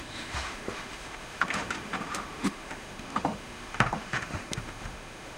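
Ball peen hammer lightly tapping the badge grommet of a 1965 Ludwig drum shell, backed by a second ball peen hammer held in a vise, to tighten a loose badge. About a dozen light, sharp taps come at irregular intervals.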